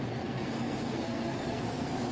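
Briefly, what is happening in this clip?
Nishi-Kyushu Shinkansen Kamome bullet train pulling out of the station.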